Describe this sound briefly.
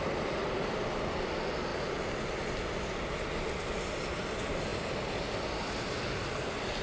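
Airbus A380's four jet engines (Engine Alliance GP7200s) at take-off power as the aircraft passes, lifts off and climbs away.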